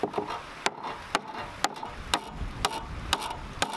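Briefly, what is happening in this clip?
Hammering on wood.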